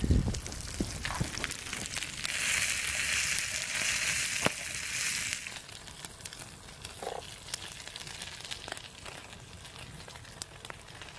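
A brook trout sizzling in a frying pan at the edge of a wood campfire, with the fire crackling and popping. The sizzle swells loud from about two and a half seconds in for some three seconds, then settles back to a quieter hiss, with a few low thumps at the very start.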